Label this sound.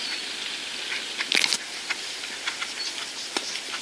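horse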